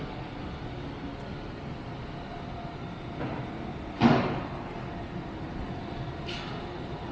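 Commuter rail train, a Stadler diesel unit, idling at the platform with a steady low rumble. Short sharp bursts of air hiss cut in over it: one fading right at the start, the loudest about four seconds in and a weaker one about six seconds in.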